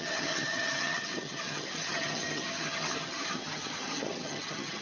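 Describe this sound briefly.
Kaman K-MAX helicopter running on the ground with its intermeshing rotors turning: a steady turbine whine over a rushing noise.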